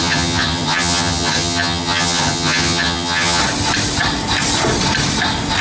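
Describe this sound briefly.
Worthington Simpson duplex steam boiler feed pump running at normal speed after a major rebuild.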